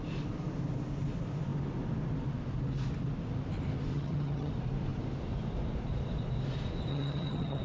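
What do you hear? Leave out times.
A train passing: a steady low rumble of rolling railcars.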